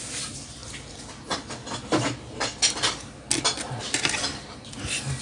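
Irregular small clicks and taps of an opened Cherry Mobile Flare J3 smartphone's plastic frame being handled, a quick run of them over a few seconds.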